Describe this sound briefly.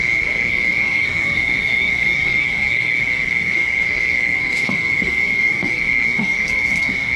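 A steady, high-pitched buzzing tone that never changes.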